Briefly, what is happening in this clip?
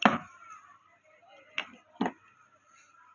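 Metal parts of a 12 V DC water pump motor being handled and fitted together.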